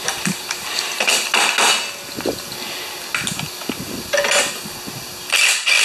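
Black+Decker cordless drill driving bolts into a Briggs & Stratton lawnmower engine in short bursts, with clicks of metal as the bolts and socket are handled. The longest and loudest run of the drill comes about a second before the end and stops abruptly.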